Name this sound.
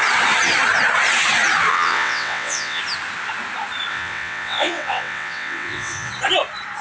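rooster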